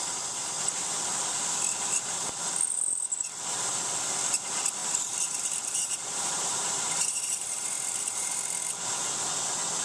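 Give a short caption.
CNC mill spindle running as a twist drill cuts into aluminium bar under flood coolant: a steady whine over the hiss of cutting and coolant spray. The high cutting sound eases briefly a few times.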